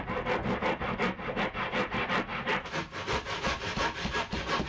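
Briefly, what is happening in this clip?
Hand saw cutting through a thick wooden log in quick, regular back-and-forth strokes.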